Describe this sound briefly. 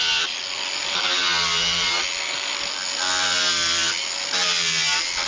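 Angle grinder with a sanding disc running against wet rough-sawn timber, the motor tone and grinding hiss steady.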